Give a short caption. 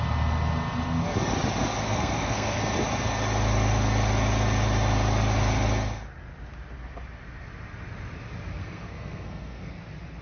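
An engine-driven machine in a service van running steadily with a low hum.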